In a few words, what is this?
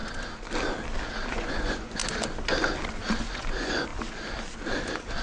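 heavy breathing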